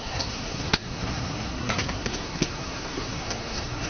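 Antique hit-and-miss gas engine driving a wooden belt-driven farm machine through a long flat belt: steady running machinery with sharp clicks at irregular intervals.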